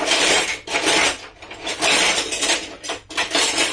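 Cutlery scraping and clattering against dishes in a run of short strokes, about two a second.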